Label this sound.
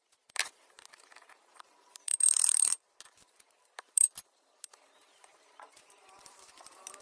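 rag scrubbing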